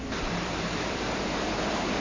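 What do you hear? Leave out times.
Ocean surf breaking and washing up a sand-and-pebble beach.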